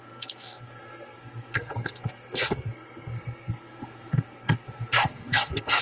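Hand screwdriver work on a portable band saw's wheel cover: scattered clicks and short scrapes as a bit is fitted and a screw is turned in by hand, growing busier in the second half, over a faint steady hum.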